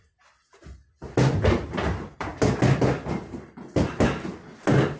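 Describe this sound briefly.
Boxing gloves punching a free-standing heavy bag.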